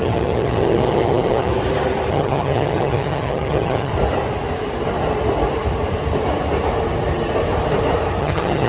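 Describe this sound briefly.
Tokaido Line electric commuter train moving along a station platform.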